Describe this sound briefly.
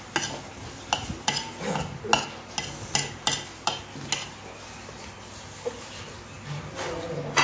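Metal spoon clinking and scraping against a ceramic plate.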